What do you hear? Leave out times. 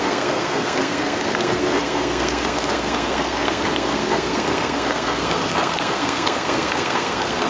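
Steam locomotive approaching with a train under steam, over a steady hiss of rain.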